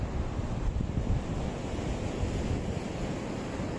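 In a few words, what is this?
ocean surf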